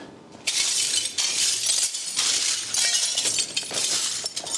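Stiff broom sweeping gritty debris across a concrete floor in a run of quick strokes, starting about a second in.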